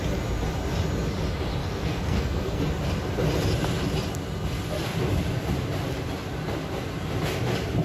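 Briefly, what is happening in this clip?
An R32 subway car running at steady speed, heard from inside the car: a constant low rumble of wheels on rail, with a few sharp clacks over rail joints.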